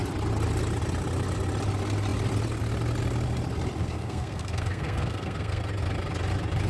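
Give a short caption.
Tractor diesel engine running steadily close up, a low drone.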